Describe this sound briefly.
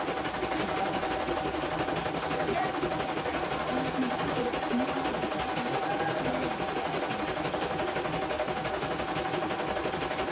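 CNY E900 computerised embroidery machine stitching a design.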